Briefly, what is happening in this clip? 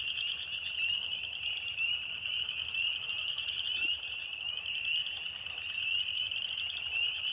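A dense, continuous chorus of many small frogs calling at once, high-pitched and unbroken, the spring breeding chorus.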